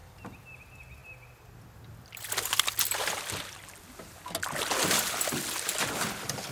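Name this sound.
fish splashing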